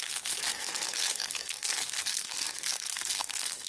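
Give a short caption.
Thin clear plastic toy bag crinkling and crackling continuously as hands open the packaging of a McDonald's Happy Meal toy and work the toy out of it.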